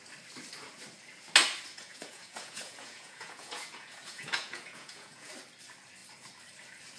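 An Australian shepherd puppy and a chihuahua play-fighting on a tiled floor: scattered clicks and scrabbling of claws on the tiles, with a sharp knock about one and a half seconds in and a smaller one at about four and a half seconds.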